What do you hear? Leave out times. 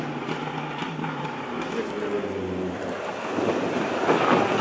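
Rally cars driven hard past the spectators, one after another: engines revving up and dropping back through gear changes and lifts.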